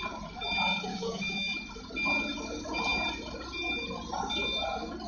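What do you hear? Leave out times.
TCM forklift running as it drives with a load.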